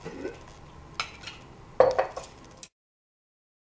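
Metal tongs clinking against a stoneware fermenting crock and a glass jar as sauerkraut is lifted out, with the sharpest clink about two seconds in. The sound then cuts off suddenly into dead silence just before three seconds.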